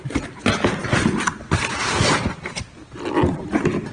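Cardboard boxes being handled and slid apart, with irregular knocks, scrapes and rustles of cardboard.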